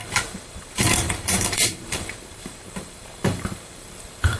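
Feliks-M pinwheel mechanical calculator being worked by hand: a few separate short metal clicks and scrapes from its levers and mechanism, the sharpest just before two seconds in.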